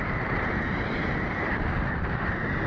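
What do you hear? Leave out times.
Steady in-flight noise of a Multiplex EasyStar II RC plane as picked up by a camera mounted on its fuselage. The pitch of the noise wavers slowly up and down.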